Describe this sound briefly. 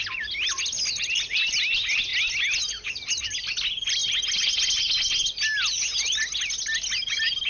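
Bird-lure recording of many small songbirds chattering and chirping densely and without pause, mixed so it sounds like an agitated flock.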